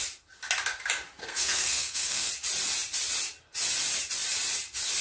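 Aerosol spray can of Rust-Oleum Peel Coat hissing in short passes, each broken off after about half a second. There is a pause of about a second near the start and another brief break about three and a half seconds in.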